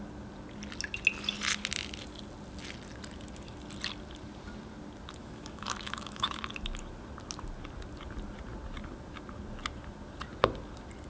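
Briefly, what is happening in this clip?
Silicone spatula stirring and scraping thick melted chocolate and cream in a glass measuring cup: soft, wet squishing in short spells.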